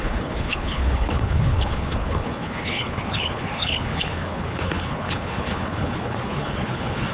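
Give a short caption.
Tennis ball struck by racquets and bouncing on a hard court during a rally.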